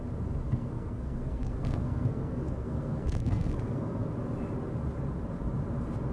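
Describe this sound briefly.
Suzuki Swift Sport's 1600 cc four-cylinder engine and tyre rumble heard inside the cabin while cruising.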